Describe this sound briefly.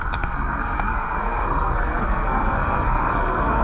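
Strong wind buffeting the microphone, a steady heavy rumble under a constant rushing hiss.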